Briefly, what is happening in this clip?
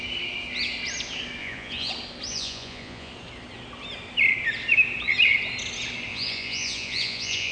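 Small birds chirping and twittering.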